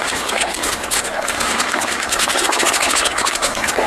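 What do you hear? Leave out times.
Campfire being doused with lake water: the embers hiss and crackle steadily as the water turns to steam.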